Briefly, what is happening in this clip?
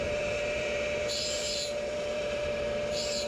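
Tool and cutter grinder running steadily with a constant whine while its dish wheel sharpens the teeth of a milling cutter on its arbor. Four brief high hisses sound as the wheel grinds against a tooth.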